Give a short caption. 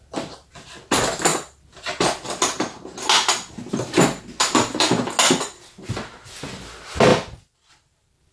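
Hard black plastic tool carry case being handled and opened: a string of plastic clicks and clacks as its latches are unsnapped and the lid swung open.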